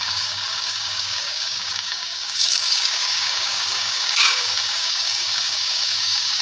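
Hot oil sizzling steadily in a kadhai on low heat. The sizzle swells briefly about two and a half seconds in, and there is a single sharp tap a little after four seconds.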